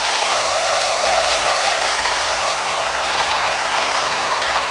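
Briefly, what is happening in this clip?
LEGO 7898 Cargo Train Deluxe running around a plastic track oval: a steady whir and rattle of its motor and wheels on the plastic rails.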